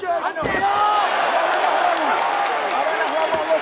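A single thud less than a second in as a fighter is slammed to the canvas in a takedown, then an arena crowd cheering and shouting, swelling about a second in and holding.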